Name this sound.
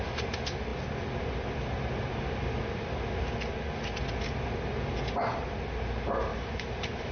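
dog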